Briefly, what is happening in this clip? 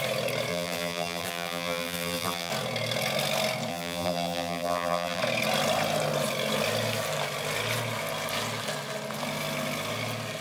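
Jeep Cherokee engine running as the lifted Jeep crawls over rocks on an off-road trail, getting louder at several moments.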